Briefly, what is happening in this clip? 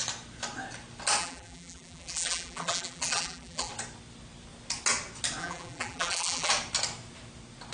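Hand wrench working a bolt on an engine bracket, with sharp metallic clicks and clinks at uneven intervals, sometimes in quick clusters.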